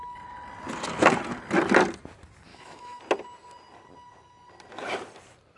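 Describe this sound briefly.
Axial Deadbolt 1/10 scale RC rock crawler working over rock.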